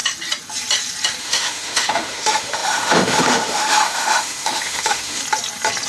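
Ginger and garlic sizzling in hot cooking oil in a pan, stirred with a spoon that clicks and scrapes against the pan again and again.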